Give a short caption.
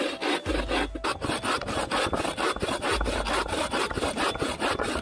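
A bow saw cutting through a wooden plank by hand, in quick, even back-and-forth strokes.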